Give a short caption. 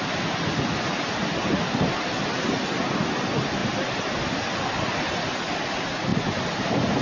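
Steady rush of water from Gullfoss waterfall, with low gusts of wind buffeting the microphone.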